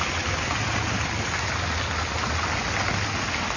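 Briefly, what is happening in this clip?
Fountain jets splashing into a stone basin: a steady rush of falling water.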